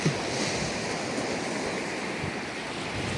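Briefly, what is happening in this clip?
Small waves washing onto a sandy beach, with wind on the microphone.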